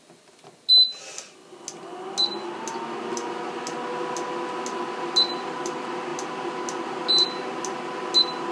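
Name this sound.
induction cooktop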